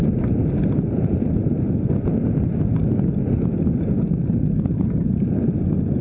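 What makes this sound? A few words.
wind noise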